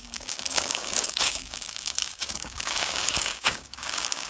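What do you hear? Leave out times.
Crunchy slime packed with small beads being squeezed, poked and stretched by hand: a dense run of crackles and pops.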